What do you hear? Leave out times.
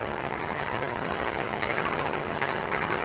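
Outdoor street ambience of a pedestrian shopping lane: indistinct chatter of passers-by over a steady background hum.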